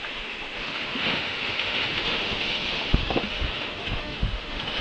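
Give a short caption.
Water rushing and splashing past the hull and outrigger float of a sailing canoe in a choppy sea.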